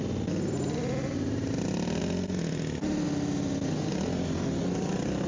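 Several motorcycle engines running and revving at once, loud and continuous, their pitches rising and falling over one another.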